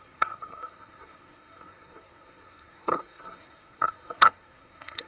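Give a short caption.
Fishing tackle being handled in a kayak.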